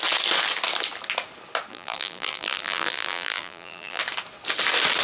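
Crinkling and crackling of a plastic snack bag of Herr's Honey Cheese Flavored Curls as it is pulled open, busy at first, sparser for a few seconds in the middle, then busy again near the end.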